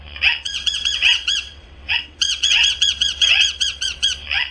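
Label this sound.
parakeet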